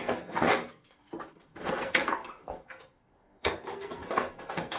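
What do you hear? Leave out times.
Irregular clicks, rustles and knocks of shower faucet parts and their packaging being handled and unpacked.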